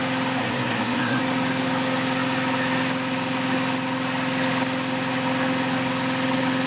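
Cement mixer truck's diesel engine running steadily, turning the drum as it pours concrete down the chute, with a constant droning hum.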